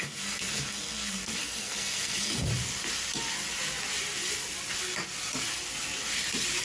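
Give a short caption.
Raw chicken pieces sizzling in hot oil in a wok while a metal spatula stirs and turns them.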